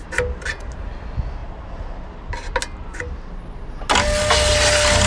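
A 12-volt electric line and net hauler, its motor switched on about four seconds in and running with a steady whine and gear noise. A few light clicks of handling come before it.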